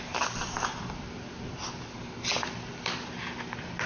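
A sticker sheet being picked up and handled: a few light, scattered crinkles and taps of paper, the sharpest two about two and a half and three seconds in.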